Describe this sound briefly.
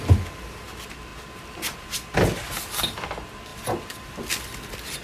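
Scattered light knocks and taps of a wooden cocobolo turning blank and a straight edge being handled on a hard surface, the straight edge set against the blank to check it for bow.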